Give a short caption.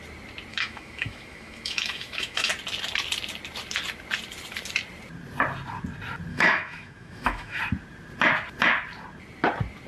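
Kitchen knife chopping on a wooden cutting board, a run of sharp separate knocks as herb leaves are cut.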